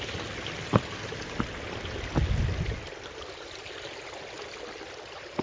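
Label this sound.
stream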